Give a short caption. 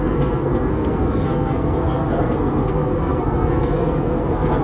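Steady cabin noise of an Airbus A320neo airliner in flight, heard from a window seat near the engine: an even drone of engine and airflow with a steady hum.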